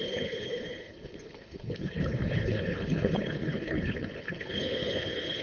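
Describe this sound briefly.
A scuba diver breathing through a regulator underwater.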